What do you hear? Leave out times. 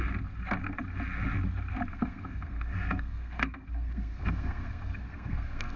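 Strong wind buffeting the microphone of a camera mounted on a 29er skiff planing fast through chop, over a steady rush and splash of water along the hull, with scattered short knocks.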